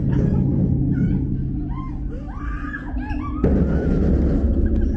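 Horror-maze soundscape: a loud, low rumbling drone with high wailing screams rising and falling over it. About three and a half seconds in, a sudden loud rush of hissing noise comes in and holds.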